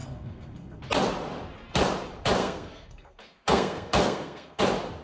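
Six pistol shots fired in an indoor range, each ringing off the walls. The first comes just over half a second in, then the rest follow mostly in quick pairs.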